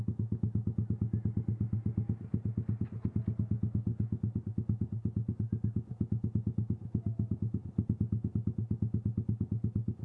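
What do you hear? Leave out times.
Modenas MR1 motorcycle's carburetted engine idling steadily while warming up on a cold morning, heard close to its aftermarket EPOWER Black Cobra exhaust. A faint knock or two is heard over it.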